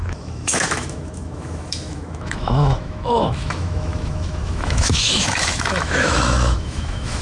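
A pole-mounted throw-ball slingshot fires with a sharp snap about half a second in. A few seconds later a second sharp knock comes as the throw ball strikes the tree trunk and bounces back, followed by a rustling scramble. The thrower lets out two short grunts in between.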